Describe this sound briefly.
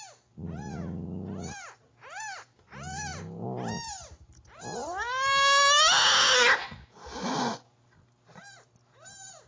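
Mother cat caterwauling at another cat to keep it away from her newborn kitten: a long run of drawn-out cries that rise and fall.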